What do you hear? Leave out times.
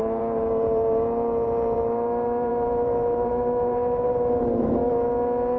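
Inline-four sport motorcycle on an aftermarket full-system exhaust, running at a nearly constant engine speed while cruising.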